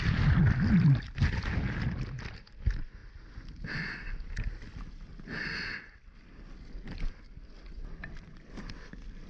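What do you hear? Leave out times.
Ocean water rushing and splashing around a mouth-mounted camera as a bodyboarder rides through a barreling shorebreak wave and its whitewater.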